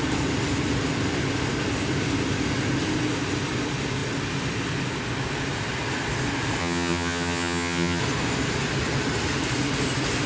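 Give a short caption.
Freight train of pear-shaped hopper wagons rolling past on the rails: a steady rolling rumble of steel wheels on track, even throughout.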